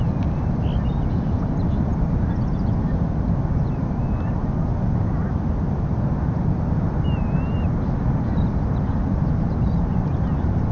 Soundscapes > Nature
seabird conversations 2 - baywood - 12.25
Various birds along the shoreline, out in the water, and in the sky talk and sing.
estuary, shore-birds